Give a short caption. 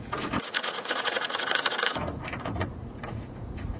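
Hand-tool work on a car's hood hinge bracket: a few small metallic ticks.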